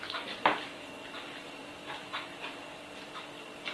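Metal utensil cutting butter into flour on a wooden board, giving light irregular clicks and taps, the clearest one under a second in.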